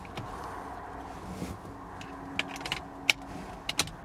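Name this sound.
gear handling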